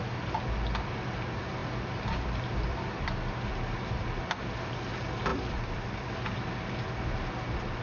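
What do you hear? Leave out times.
Shrimp frying in a skillet of melted butter and garlic: a steady sizzle with scattered sharp pops and clicks.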